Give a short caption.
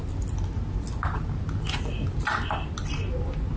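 Close-up eating sounds: a plastic fork clicking and scraping against a plate while scooping rice and beans, mixed with chewing and mouth clicks. Irregular sharp clicks.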